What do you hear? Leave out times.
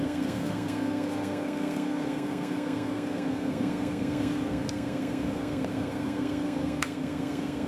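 Manchester Metrolink tram in motion, heard from inside the car.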